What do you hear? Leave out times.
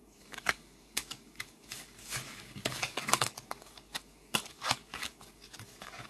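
A deck of tarot cards being gathered up and squared in the hands.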